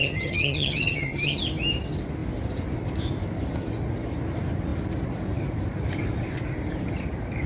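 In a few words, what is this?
bird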